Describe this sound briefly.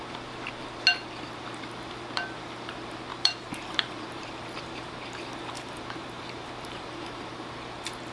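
Wooden spoon scraping and clinking against a ceramic bowl while eating: scattered light clinks, a few of them leaving the bowl ringing briefly, over a steady low hum.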